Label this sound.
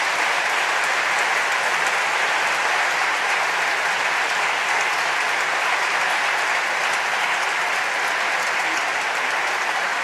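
audience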